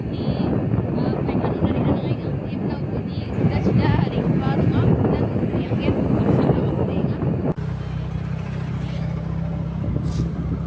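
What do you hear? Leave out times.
Wind rushing over the microphone of a moving motorcycle.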